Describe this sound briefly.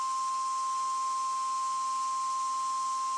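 NOAA Weather Radio SAME header.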